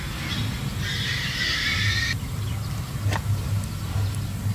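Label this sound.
animal call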